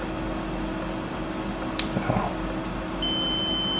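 Rohde & Schwarz HMC8012 bench multimeter in diode-test mode: a click and brief handling noise about halfway, then its beeper sounds a steady high beep near the end. The beep signals a forward-biased diode conducting, its forward voltage below the 0.7 V beep threshold.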